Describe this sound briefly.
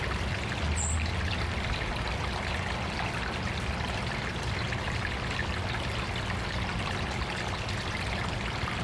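Water of an artificial backyard stream trickling and pouring steadily.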